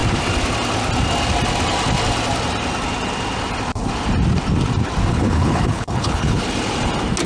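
A 5.7-litre Hemi V8 idling steadily, with uneven low thumps midway. Near the end there is a sharp bang as the hood is shut, after which the engine sounds quieter, followed by one more sharp knock.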